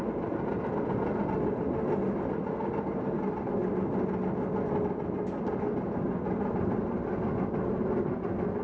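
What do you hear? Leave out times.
Machinery running steadily: a loud, even rumble with a faint hum held through it.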